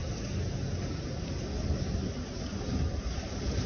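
Steady low rumble with a hiss over it, the general noise of an outdoor street scene, with no clear engine tone or single event standing out.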